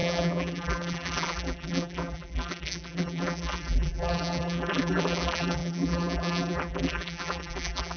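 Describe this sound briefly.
Hands squeezing and crushing powdered gym chalk, an irregular run of soft crunches and crackles as the chalk clumps squash and crumble between the fingers.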